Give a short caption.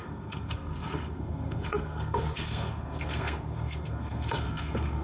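Ratchet with a 12 mm socket clicking in short strokes as it tightens an engine's oil drain bolt: scattered sharp clicks over a faint low hum.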